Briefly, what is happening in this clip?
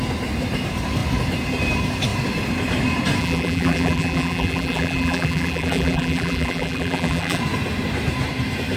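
Freight train of open wagons rolling past, a steady loud rumble of wheels on the rails.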